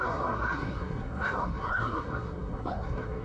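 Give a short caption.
Geese honking.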